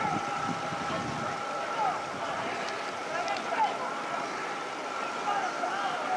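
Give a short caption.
Distant, indistinct voices calling out across the water, over a steady faint whine.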